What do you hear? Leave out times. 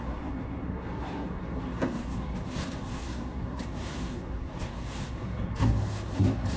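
Rubbing and handling noise as a phone is set up by hand.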